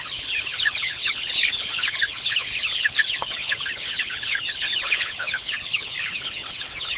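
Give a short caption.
A large flock of young chickens peeping and cheeping together in a dense, constant chatter.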